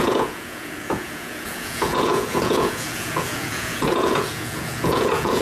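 Spring door stopper on a baseboard being flicked by a baby's hand, its coiled spring twanging with a short ringing each time, about six times at irregular intervals.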